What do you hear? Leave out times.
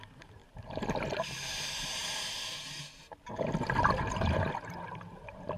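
Scuba diver breathing through a regulator underwater.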